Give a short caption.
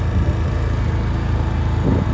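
Can-Am Outlander 650 ATV's V-twin engine running steadily while being ridden, with a few brief knocks from the machine along the way.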